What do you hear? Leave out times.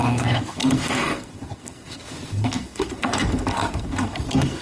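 Sewing machine stitching zipper tape to a fabric panel, running at a rapid, even stitch rhythm.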